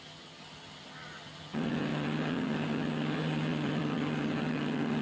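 Outboard motor on a river dinghy running at a steady, even drone. It cuts in suddenly a little under two seconds in, after a quiet start.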